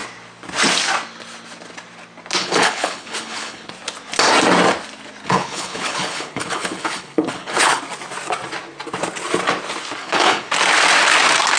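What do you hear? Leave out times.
Cardboard shipping box being opened: a knife slitting the packing tape and the flaps pulled back.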